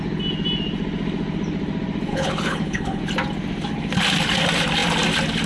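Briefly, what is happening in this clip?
Cast net and fish being handled by hand as fish are freed from the mesh.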